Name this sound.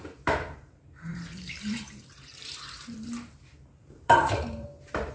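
water pouring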